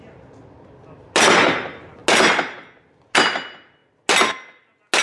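Five pistol shots about a second apart, each sharp and loud with a ringing tail in the enclosed indoor range.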